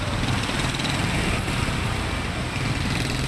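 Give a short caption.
Motorcycle engine running steadily at low speed, with road and traffic noise.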